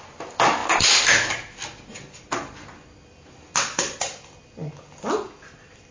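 Eggs being cracked open by hand over a plastic mixing bowl: a run of sharp taps and shell cracks, the loudest about a second in. About five seconds in there is a brief sound that rises in pitch.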